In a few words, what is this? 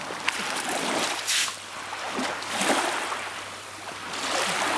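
waves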